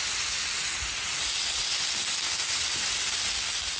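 Ground beef sizzling on a hot Blackstone flat-top griddle: a steady hiss that grows louder about one and a half seconds in, with a short click near the end.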